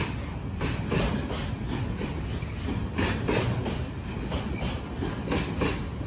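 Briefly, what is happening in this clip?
Freight train wagons rolling past at low speed over a steady rumble, their wheels knocking over the rail joints in a continual irregular clatter.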